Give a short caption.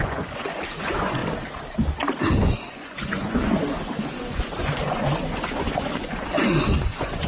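Kayak paddles dipping and splashing in river water at an uneven pace.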